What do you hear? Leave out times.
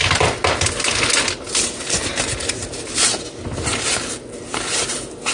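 Wax-paper card pack wrapper crinkling and baseball cards rustling as they are handled.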